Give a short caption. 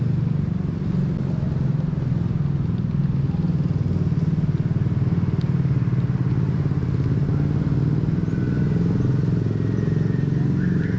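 Steady street traffic noise, mainly motorcycle and car engines running along the road, growing slightly louder through the clip.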